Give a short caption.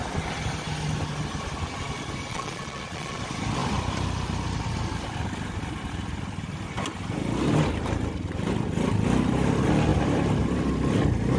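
A mini Jeep's swapped-in 150cc single-cylinder pit bike engine running steadily under way.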